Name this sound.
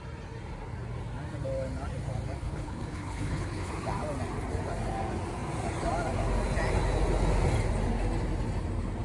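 tractor engine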